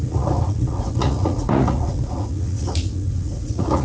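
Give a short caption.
Handling sounds of a metal palette knife smoothing cream around the side of a sponge cake on a cake turntable: soft scrapes and small knocks.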